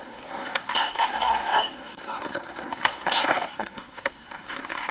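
Skateboard clattering and rolling on asphalt: wheels and trucks rattling in two louder bursts, about a second in and again about three seconds in.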